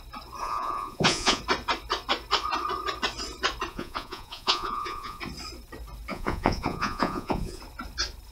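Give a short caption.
Stiff bristle brush dabbing and scrubbing oil paint onto stretched canvas.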